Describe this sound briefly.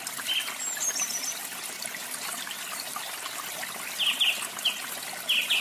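Steady rush of a waterfall.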